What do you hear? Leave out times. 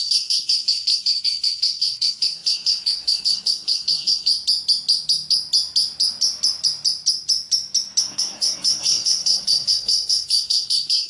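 Lovebird singing a long ngekek.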